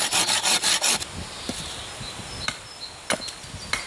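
Hand pruning saw cutting through a fresh branch in quick back-and-forth strokes, stopping about a second in. Later come three sharp, separate knocks of a tool striking wood, about half a second apart.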